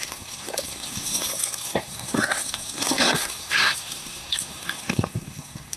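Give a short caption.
Small parrotfish frying in oil in a pan, sizzling, while a metal spatula scrapes and taps against the pan in many irregular strokes.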